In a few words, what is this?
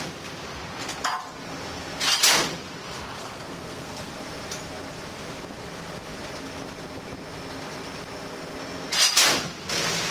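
naval gun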